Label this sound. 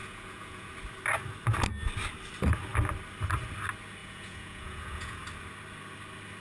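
wood knocking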